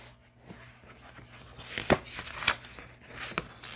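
A page of a paperback picture book being turned: soft paper rustling with a few sharp paper flicks, about two seconds in, again a little later and near the end.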